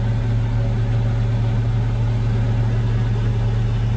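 Tractor and combine harvester diesel engines running steadily together at close range, a loud, even drone with a strong low hum that does not change in pitch.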